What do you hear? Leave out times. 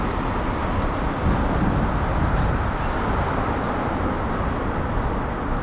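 Steady wind and road noise while riding an electric motorcycle.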